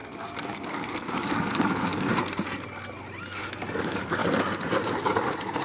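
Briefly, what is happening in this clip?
Power Wheels toy jeep rolling over asphalt, its hard plastic wheels rattling and grinding on the road surface.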